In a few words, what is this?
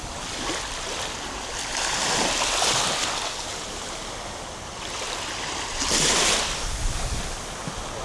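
waves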